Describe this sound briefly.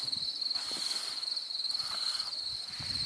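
Crickets chirping in a steady chorus at night, a fast even trill of high chirps.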